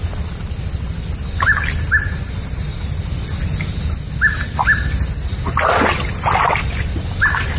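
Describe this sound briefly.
Outdoor ambience of birds calling in short, repeated paired chirps over a steady high-pitched insect drone, with occasional short sharp knocks.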